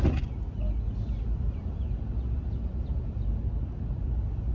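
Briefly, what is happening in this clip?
Mercedes-Benz car driving slowly, a steady low rumble of engine and road noise heard from inside the car.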